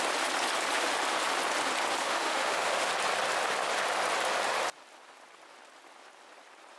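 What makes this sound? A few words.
rain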